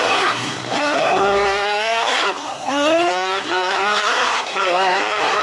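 Hill-climb motorcycle engine revving hard as it climbs a steep dirt slope. Its pitch repeatedly rises and falls as the throttle is worked, dipping briefly about one second and two and a half seconds in.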